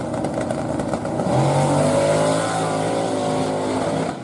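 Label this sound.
race car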